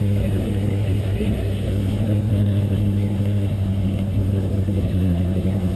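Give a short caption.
Onboard sport motorcycle slowing into the pit lane.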